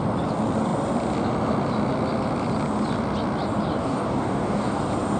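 Steady outdoor background noise, a low even rumble, with a few faint high chirps, most of them around the middle.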